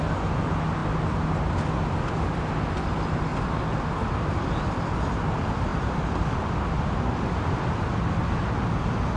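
Steady running drone of a vehicle in motion, with a low engine hum under a constant rush of noise.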